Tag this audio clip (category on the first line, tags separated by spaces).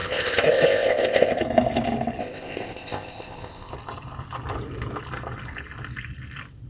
Sound effects > Objects / House appliances
coffee foley mug Phone-recording pour